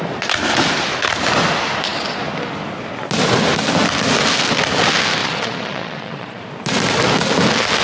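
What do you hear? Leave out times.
Aerial fireworks display.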